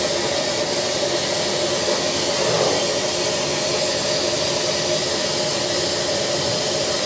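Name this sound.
dental suction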